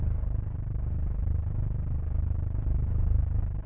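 Low, steady rumble of a vehicle engine idling, swelling slightly a little after three seconds in, with a few faint clicks.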